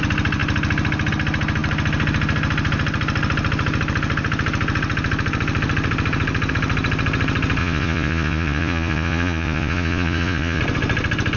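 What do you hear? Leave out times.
Single-cylinder Kubota diesel engine of a Quick G1000 Boxer hand tractor running steadily under load as its cage wheels puddle and smooth a flooded rice paddy.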